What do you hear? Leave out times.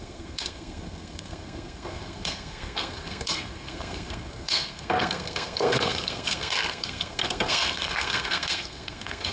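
Wood stove being lit and loaded.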